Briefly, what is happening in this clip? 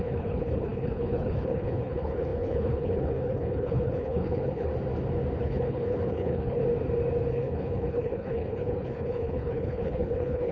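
Yokohama Minatomirai Railway Y500 series electric train running through a tunnel, heard inside the passenger car.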